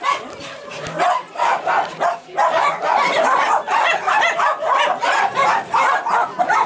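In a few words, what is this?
dogs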